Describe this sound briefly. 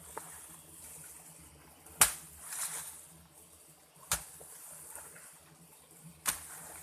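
Wooden stick jabbing and scraping into dry soil and leaf litter.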